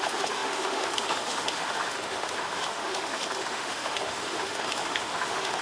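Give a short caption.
Heavy rain falling steadily, a dense even hiss with frequent sharp ticks of drops striking close surfaces.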